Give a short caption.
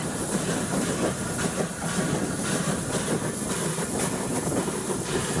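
Small steam locomotive running along the track: a steady hiss of steam with the wheels clicking over the rail joints.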